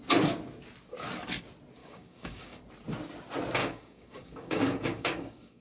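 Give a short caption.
Sheet-metal stovepipe sections being pushed together and fitted onto a stove, metal scraping and knocking on metal.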